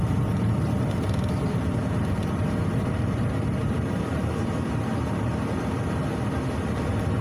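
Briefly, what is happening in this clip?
Volgabus-5270.G2 LNG city bus heard from inside the cabin.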